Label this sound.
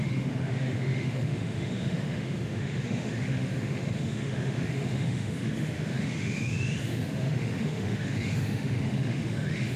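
outdoor ambience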